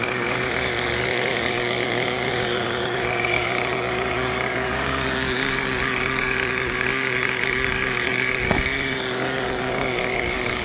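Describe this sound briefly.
Traxxas T-Maxx RC monster truck's VX 18 two-stroke nitro engine running steadily, its pitch wavering a little with the throttle.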